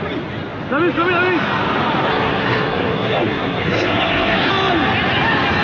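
Scattered shouts and calls from footballers on the pitch, heard a few times over a steady hiss of open-stadium ambience.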